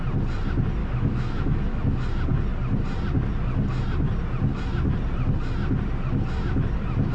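Car windshield wipers sweeping over rain-soaked glass with a repeated squeak about once a second, over steady heavy rain on the car.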